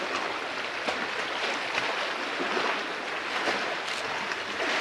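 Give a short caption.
Small waves lapping at the shore: a steady wash of water with many small splashes and trickles.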